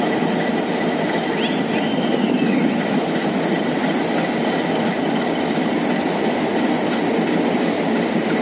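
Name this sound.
train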